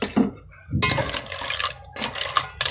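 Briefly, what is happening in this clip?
Water pouring steadily into a metal pot of mussels.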